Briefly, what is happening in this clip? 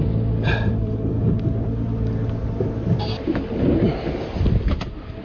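Boat engine running steadily under way, with wind rumbling on the microphone and water noise.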